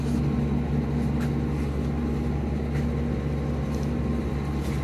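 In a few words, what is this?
machine hum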